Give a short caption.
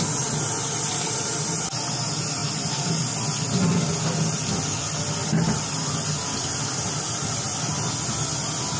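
Kitchen tap running steadily into a sink, water splashing over a potato as it is washed and peeled.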